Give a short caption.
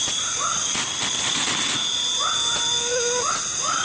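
Loud chorus of night insects.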